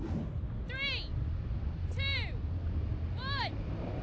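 Three short animal calls about a second and a quarter apart, each rising then falling in pitch, over a low steady rumble.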